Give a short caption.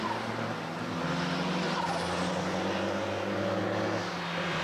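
Škoda Fabia autoslalom car's engine revving hard as it accelerates away, its pitch rising and dropping at the gear changes.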